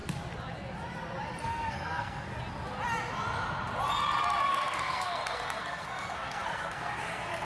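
Busy volleyball gym: balls thudding on the hard court floor and voices echoing in the large hall, with a louder call or cheer about halfway through.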